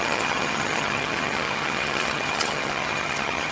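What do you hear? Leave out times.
Mineral exploration drill rig boring into hard rock, running as a steady mechanical drone with a constant high whine.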